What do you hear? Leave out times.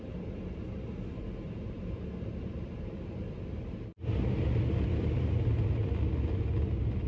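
Automatic car wash equipment running steadily, heard from inside the car as a loud low rumble.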